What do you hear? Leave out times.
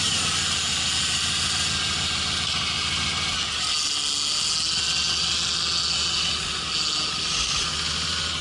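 Rock-crawling buggy's engine working as it climbs a rocky slope, running steadily under load with throttle surges.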